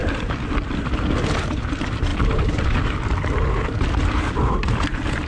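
Mountain bike rolling fast down a loose gravel trail, heard from a chin-mounted action camera: tyres crunching over gravel and small rocks, with the bike rattling and a steady low rumble of wind on the microphone.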